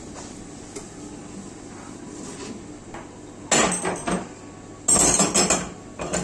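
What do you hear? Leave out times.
Metal pan supports (grates) of a gas hob being lifted off and set down, clanking against the hob and each other.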